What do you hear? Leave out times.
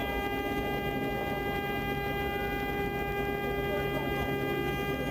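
A steady, unchanging droning tone over a low hum, held without a break, with a faint noisy background.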